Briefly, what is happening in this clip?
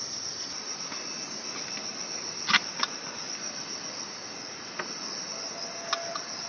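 Steady high-pitched chorus of insects, with scattered light clicks of metal cutlery against metal plates and pans as someone eats.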